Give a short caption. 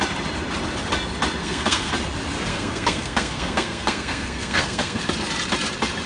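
Freight wagons rolling past on the rails: a steady low rumble with sharp wheel clicks over the rail joints.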